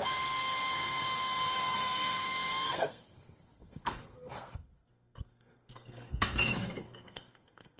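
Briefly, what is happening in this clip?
Air-powered flex-arm tapping machine running a tap into an aluminum part.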